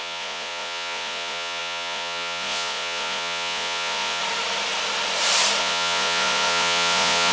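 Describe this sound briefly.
Class 66 diesel-electric freight locomotive approaching and passing close, its two-stroke V12 diesel engine running under power.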